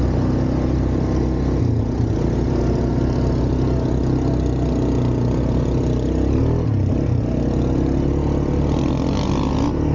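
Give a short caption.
ATV engine running while being ridden, its pitch rising and falling several times as the throttle opens and closes.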